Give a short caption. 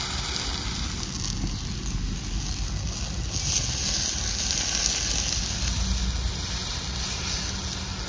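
Birds chirping over outdoor ambience.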